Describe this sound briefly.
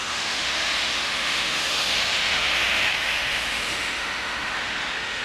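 A car passing on the street.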